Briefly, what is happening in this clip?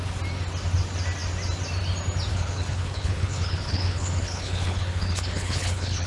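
Outdoor riverside ambience: a steady low hum throughout.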